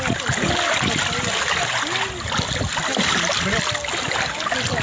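Water lapping and sloshing against the hull of a rowing boat, with small gurgles and scattered splashes, one sharper splash about three seconds in.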